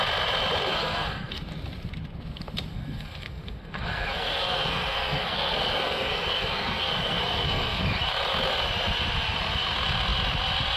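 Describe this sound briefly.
Chainsaw cutting into the limbs and trunk of a downed spruce.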